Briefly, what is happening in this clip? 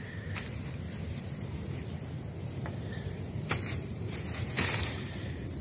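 Steady high-pitched chirring of insects, with a low rumble underneath.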